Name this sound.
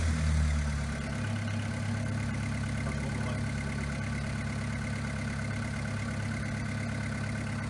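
car engine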